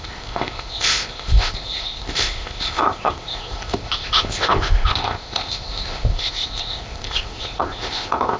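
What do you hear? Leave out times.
Puppies jostling around a stainless-steel water bowl and a plate on a concrete floor: irregular light clicks, knocks and clinks, a few of them ringing briefly.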